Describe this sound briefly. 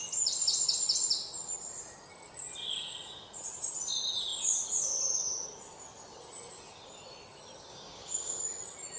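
Wild birds chirping and calling, with several fast trills, over a low steady background hiss.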